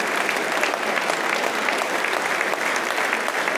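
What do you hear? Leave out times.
A large audience applauding after a speech.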